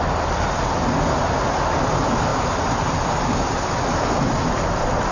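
Steady hiss of a lit JCWT firecracker's fuse burning down, with the firecracker going off in a loud bang right at the end.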